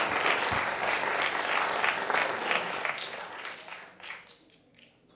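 Audience applauding, the clapping thinning out and dying away over about four seconds.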